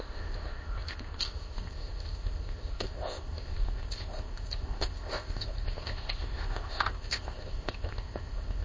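Eating soft sponge cake and cream from a tin with a metal spoon: chewing and mouth sounds, with short sharp clicks now and then as the spoon scrapes and taps the tin. A steady low hum runs underneath.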